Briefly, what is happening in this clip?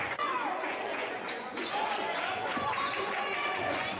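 Live game sound of an indoor basketball game on a hardwood gym floor. The ball is dribbled in repeated knocks, and players and spectators call out indistinctly, echoing in the hall.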